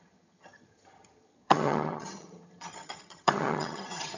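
Two sharp hammer blows on the steel underside of a Panzer IV chassis, about two seconds apart, each ringing out briefly in the hull, with lighter metallic clinks between and after them.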